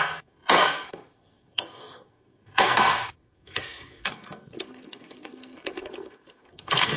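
Sharp knocks and clacks, each dying away quickly: two about a second apart near the start, a double knock around two and a half seconds in, lighter scattered clicking in the middle, and a quick cluster of knocks near the end.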